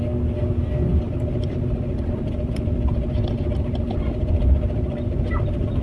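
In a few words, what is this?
nail polish brush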